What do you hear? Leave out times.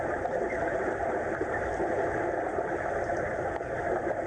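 Steady muffled hum and hiss of pool water heard underwater, with a few faint clicks here and there.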